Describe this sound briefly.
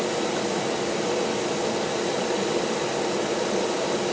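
Steady mechanical hum of a motor or fan running in a machine shop, with no clicks or changes.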